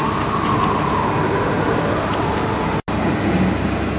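Roller heat transfer machine running steadily, its rollers drawing lanyard strips and transfer paper through with a constant mechanical rumble and hum. The sound drops out for an instant about three seconds in.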